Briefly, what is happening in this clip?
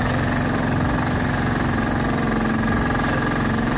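Single-cylinder diesel engine of a two-wheel walking tractor (patpat) running under way, loud and steady with a knocking beat.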